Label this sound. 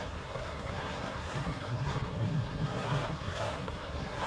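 wind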